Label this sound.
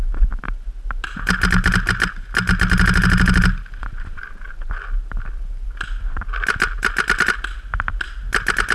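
paintball marker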